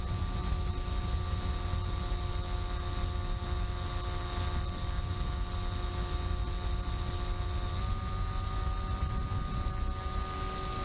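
FPV model aircraft's motor and propeller heard from the onboard camera, a steady whine with several tones over heavy wind rumble on the microphone. The pitch steps up slightly about seven and a half seconds in, as the throttle changes.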